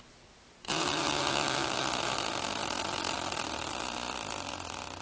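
Tabletop prize wheel spun by hand, its clicker ticking very fast against the pegs; the ticking fades and slows into separate clicks near the end as the wheel coasts to a stop. A single knock just before, as the hand strikes the wheel.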